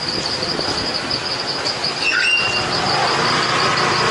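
Insects trilling in tropical jungle: a steady, evenly pulsing high trill. A short whistled bird note dropping in pitch sounds about two seconds in, and a lower steady tone joins near the end.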